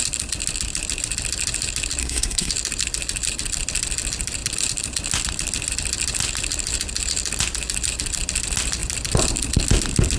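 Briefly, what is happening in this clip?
A rhythmic beat built from the clicks and snaps of a Victorinox Cybertool 42 Swiss Army knife's tools being opened and shut. One or two lone clicks come first.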